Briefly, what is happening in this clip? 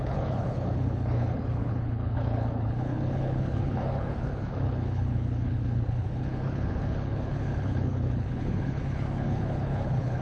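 ATV engine running at a steady cruising speed along a dirt trail, one even low engine note with a steady rushing noise of wind and tyres over it.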